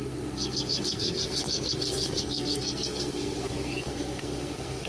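A bird singing a fast trill of high, evenly spaced notes, about seven a second, lasting over two seconds, followed by a single short rising chirp, over a steady low hum.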